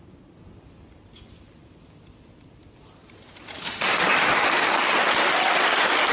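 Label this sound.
audience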